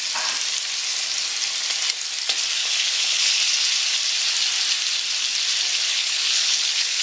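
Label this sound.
frying meat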